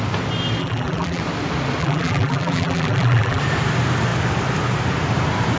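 Steady low rumble of road traffic with a hiss over it, broken by a brief dropout near the end.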